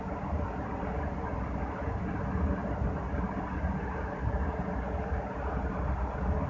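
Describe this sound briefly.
Balushahi dough rounds frying in hot oil in a kadhai on a low flame: the oil bubbles around them with a faint, steady sizzle.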